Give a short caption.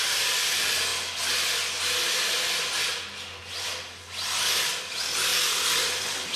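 RC drift car's hard drift tyres hissing as they slide across a tiled floor.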